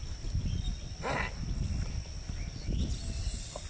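A pair of bullocks pulling a wooden plough through dry, cloddy soil: a steady low rumble, with one short, breathy sound about a second in.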